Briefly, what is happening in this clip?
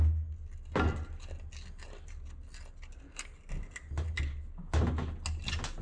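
Hammer blows driving a screwdriver into the hard carbon clogging the heat-crossover passage of an old cast-iron intake manifold.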